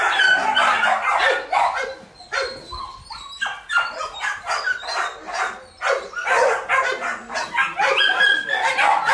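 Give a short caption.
American Staffordshire Terrier dogs barking and yipping over and over.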